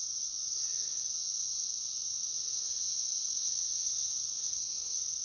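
Chorus of Brood X periodical cicadas (17-year Magicicada), a steady, unbroken high-pitched drone that neither pulses nor breaks.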